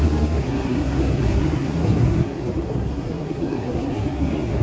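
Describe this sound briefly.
Steady roar of breaking surf with wind buffeting the microphone, and over it the faint, wavering whine of a DJI Phantom quadcopter's propellers as it flies out to sea.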